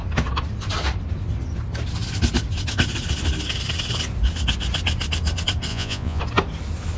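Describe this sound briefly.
Stiff plastic-bristle brush scrubbing a degreaser-wet aluminium piston from a Toyota 2ZR-FXE engine, a continuous rapid rubbing.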